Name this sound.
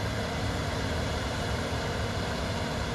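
combine harvester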